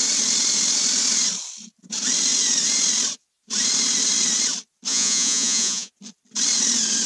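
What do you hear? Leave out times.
Corded electric drill with a spade bit boring into plywood.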